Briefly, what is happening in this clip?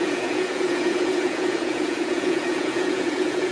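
Steady drone of aircraft engines and rushing air heard from inside an aircraft in flight, an even hum with hiss that doesn't change.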